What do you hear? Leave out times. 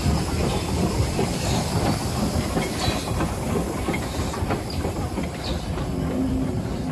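Peckett 0-4-0 saddle tank steam locomotive moving off along the track with a coach, wheels clicking over the rail joints and steam hissing. The sound fades steadily as the train draws away.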